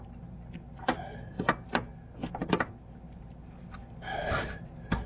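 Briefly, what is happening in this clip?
Scattered light clicks and taps of metal parts as an A/C expansion valve is worked by hand into its fitting.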